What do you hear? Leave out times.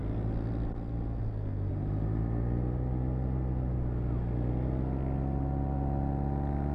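Yamaha TMAX maxi-scooter engine running under way, heard from the rider's seat.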